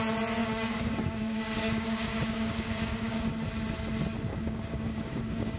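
The brushless motors and propellers of an F450 quadcopter humming steadily, heard close up from the camera mounted on the drone. Wind buffets the microphone. The hum turns rougher from about half a second in until near the end.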